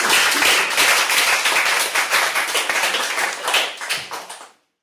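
Small audience applauding, dense hand clapping that thins out about four seconds in and dies away soon after.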